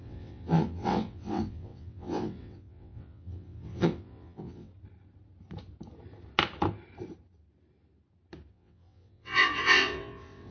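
Wire stripper and hands working a wire on a lithium-ion battery pack: a series of separate clicks and scrapes, then a louder rasping scrape about nine and a half seconds in.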